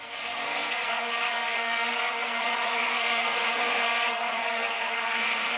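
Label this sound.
vuvuzela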